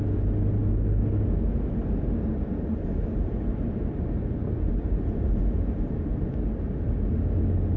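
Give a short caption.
Car driving on a sealed road, heard from inside the cabin: a steady low engine and tyre rumble, with a few short knocks.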